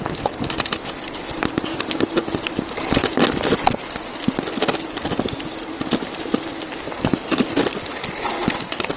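Mountain bike rattling and clattering over a bumpy dirt trail: irregular knocks and clicks from the frame, chain and tyres, with one sharp knock about three and a half seconds in.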